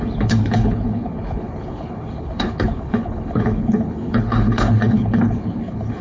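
Several sharp metal knocks and clinks as a steel lattice tower section is handled and fitted by hand onto the tower top, over a steady low hum.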